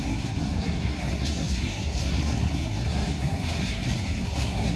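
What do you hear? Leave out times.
Freight train rolling steadily past close by: flatcars and covered steel-coil cars, their wheels rumbling on the rails.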